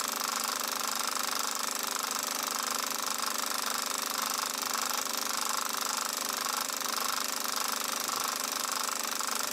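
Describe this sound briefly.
Film projector running steadily, its mechanism giving a continuous loud clatter.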